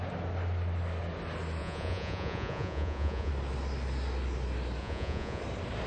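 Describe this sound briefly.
Lockheed C-130 Hercules flying past low, its four Allison T56 turboprop engines and propellers giving a loud, steady drone.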